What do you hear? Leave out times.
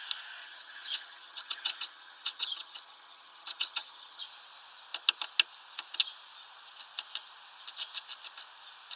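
Small bird pecking with its beak at food on a wooden perch.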